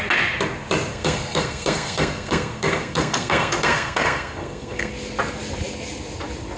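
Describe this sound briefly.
Hand hammering up on a roof's battens and rafters.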